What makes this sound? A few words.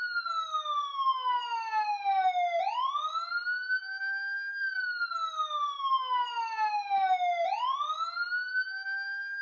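police siren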